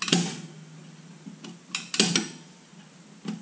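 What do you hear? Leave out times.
Drum brake shoe adjuster wheel clicking notch by notch as it is turned to spread the brake shoes out toward the drum, taking up excess shoe clearance.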